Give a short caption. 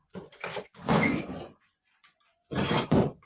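Handling noise from working on an electric fan: a series of about seven short knocks and scrapes, loud and irregular, with silence between them.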